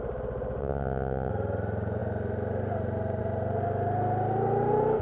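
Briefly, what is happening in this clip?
2013 Honda CB500X parallel-twin engine with a Staintune exhaust, pulling away under acceleration.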